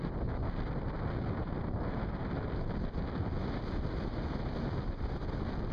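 Loud, steady wind rushing over the microphone of a camera moving at road speed, most likely on a motorcycle, with no distinct engine note standing out.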